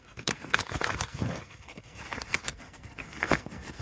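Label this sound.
paper and plastic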